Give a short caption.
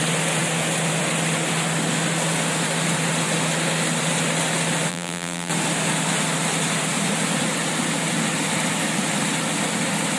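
Small micro-hydro water turbine and generator running with a steady hum, over the rush of water pouring out of its outlet channel.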